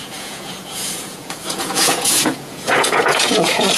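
Paper and card rustling and sliding as sheets of journal cards are shuffled and lifted, faint at first and louder and more crackly from about two and a half seconds in.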